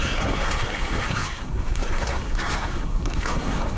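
A hooked speckled trout being reeled in to a kayak: the fishing reel clicks and crackles over water noise, with a low wind rumble on the microphone. The noise grows louder near the end as the fish reaches the surface.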